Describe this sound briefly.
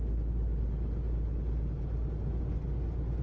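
Steady low rumble of a car being driven: engine and tyre-on-road noise.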